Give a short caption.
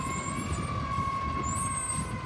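Autocar Xpeditor garbage truck with a McNeilus Autoreach automated side-loader arm. The engine runs with a steady hydraulic whine.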